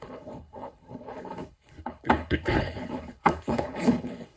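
Hands handling a plastic 12-volt water pump and its push-fit fittings on a wooden board: rubbing and scraping of plastic on wood with a few sharp clicks and knocks. It gets louder about halfway through.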